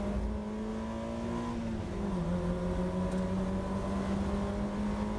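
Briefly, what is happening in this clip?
Mazda MX-5 race car's four-cylinder engine at racing revs, heard from the cockpit.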